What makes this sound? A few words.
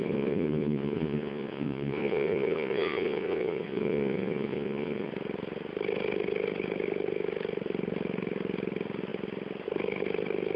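cheetah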